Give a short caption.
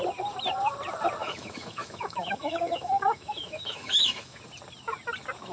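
Free-range chickens clucking and calling.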